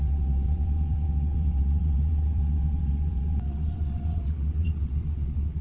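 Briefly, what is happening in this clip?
Car cabin noise while driving on a wet road: a steady deep rumble of road and engine noise with a faint whine slowly rising in pitch.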